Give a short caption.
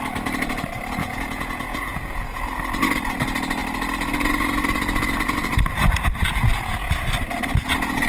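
Dirt bike engine running under changing throttle while riding, its pitch rising and falling.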